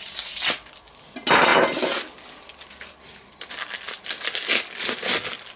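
Plastic wrapping on a round of soft cheese crinkling and tearing as it is cut open and peeled off by gloved hands, in several rustling bursts, the loudest about one and a half seconds in.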